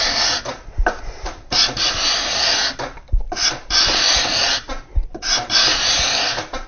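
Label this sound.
card scraper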